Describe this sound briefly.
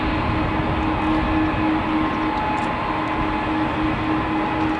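Boeing 777-200ER's twin turbofan engines running at taxi power as the airliner rolls slowly: a steady whine over an even rushing noise.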